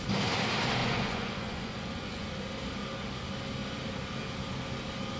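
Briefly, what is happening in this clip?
Twin-shaft putty mixer humming steadily as its mixing head is lowered on its lift into the vessel.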